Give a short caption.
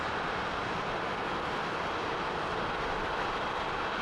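Jet engines whining with a slowly rising tone.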